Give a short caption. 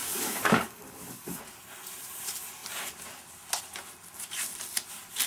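Packaging being handled while unboxing: irregular rustling and rubbing with scattered knocks and clicks.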